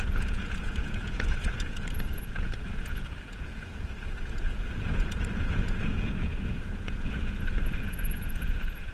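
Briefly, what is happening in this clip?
Mountain bike rolling down a dirt singletrack: tyres on dirt, the bike rattling and clicking over bumps, with wind rumble on the microphone.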